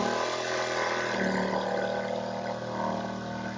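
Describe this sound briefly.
Cordless jigsaw cutting a window opening through a camper's thin aluminium skin.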